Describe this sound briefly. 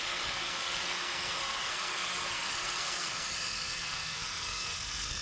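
Handheld angle grinder running at full speed with a steady high whine.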